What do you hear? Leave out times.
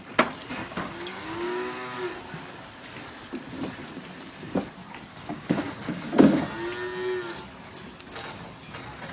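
Holstein calves mooing: three drawn-out calls, with a few sharp knocks in between.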